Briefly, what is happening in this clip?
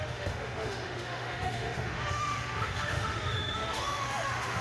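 Volleyball hall din: overlapping voices of many players and spectators echoing in a large hall, with volleyballs being hit and bouncing on the sport-court floor. A steady low hum runs underneath, and a few short high tones cut through.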